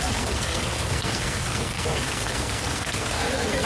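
Steady rain falling on umbrellas and wet pavement: an even hiss with scattered sharp drop ticks. Voices are faintly heard near the end.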